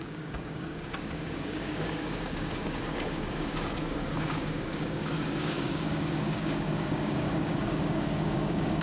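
Jeep Wrangler JK engine running at low crawling speed, growing steadily louder as it approaches and pulls up close, with a few light clicks of stones under the tyres.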